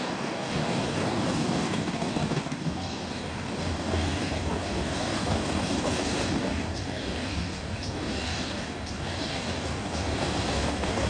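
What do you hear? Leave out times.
A CN freight train's mixed cars (covered hoppers, tank cars and gondolas) rolling past close by: a steady rumble of steel wheels clacking over the rail joints, with a faint high wheel squeal.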